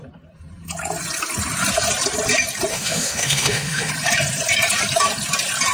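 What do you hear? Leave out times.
Tap water running into a sink over a stainless wire basket of small steel rifle trigger parts, rinsing them after ultrasonic cleaning.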